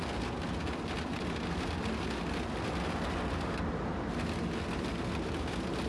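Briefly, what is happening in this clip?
Car driving through rain on a wet road: a steady low rumble of the car and its tyres with the hiss of rain.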